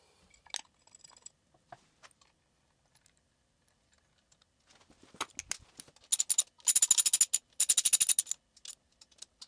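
Ratchet wrench clicking in two quick runs of rapid, even clicks, tightening the bolts of a new alternator mounting bracket on the engine block. Before them, a few scattered light clicks and knocks of handled tools and hardware.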